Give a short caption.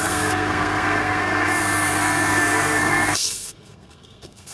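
Airbrush spraying weathering paint in several short bursts of hiss with pauses between them.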